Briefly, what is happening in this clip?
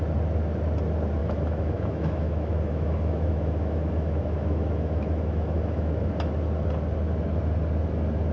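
Steady low whirring rumble, even in level throughout, with a couple of faint light clinks as food and a wooden spatula touch a porcelain serving plate.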